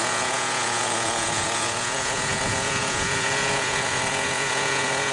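Small engine of a radio-controlled car idling steadily at a fixed high pitch.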